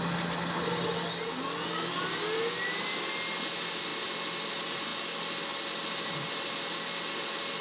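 KitchenAid Pro 600 bowl-lift stand mixer running, its motor whine rising in pitch for about two seconds as it comes up to speed and then running steadily. A loud mixer.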